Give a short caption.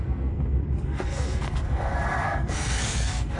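A person breathing heavily and rhythmically.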